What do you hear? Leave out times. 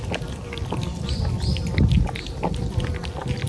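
Several cats crunching dry kibble close by, with lapping at a bowl of milk, a dense run of small crunches and clicks.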